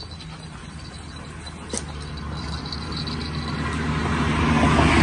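A motor vehicle on the road approaching and passing, its engine and tyre noise growing steadily louder and peaking near the end.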